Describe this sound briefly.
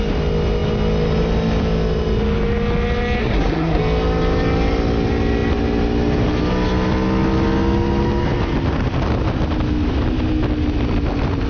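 Gabro Stage 3-tuned Aprilia Tuono V4 engine revving through the gears on a ride.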